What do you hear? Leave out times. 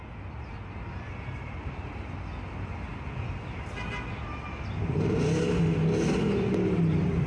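City street traffic.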